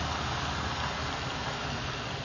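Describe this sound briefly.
N scale model train rolling past at close range: a steady whir of wheels on rail and running gear, easing slightly as the locomotives move off and the passenger cars go by.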